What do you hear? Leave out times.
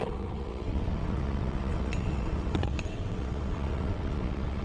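Skid steer engine running steadily while powering the concrete pump's hydraulics, with a few sharp metal clinks and knocks as the pump line is connected.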